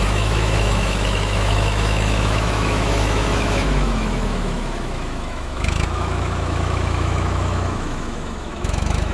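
Swaraj 744 FE tractor's three-cylinder diesel engine running steadily, its note dropping a little about three and a half seconds in. A brief knock comes about five and a half seconds in and a short clatter near the end.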